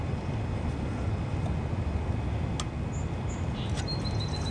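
A long steel screwdriver working against the brass float tab of a small-engine carburetor, giving one sharp metallic click a little over two and a half seconds in and a few faint ticks, over steady low background noise. A bird chirps faintly and high a few times in the second half.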